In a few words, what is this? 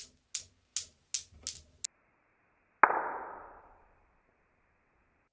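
Newton's cradle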